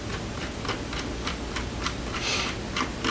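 Small irregular clicks and taps of a Phillips screwdriver working a laptop hinge screw out of its plastic case, with a short scraping rustle about two and a half seconds in and two sharper taps soon after.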